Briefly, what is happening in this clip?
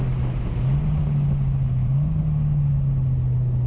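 Mitsubishi Lancer Ralliart's turbocharged 2.0-litre four-cylinder engine heard from inside the cabin while being driven hard.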